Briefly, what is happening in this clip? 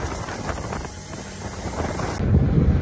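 Boat engines running with wind buffeting the microphone and water rushing past the hull, a steady low hum under rushing noise.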